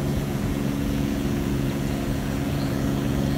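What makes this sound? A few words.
engine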